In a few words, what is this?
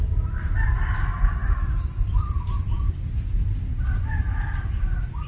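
bird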